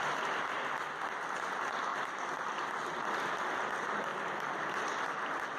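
Spectators applauding in a sports hall, a dense patter of claps at first that thins to scattered claps, then cuts off abruptly near the end.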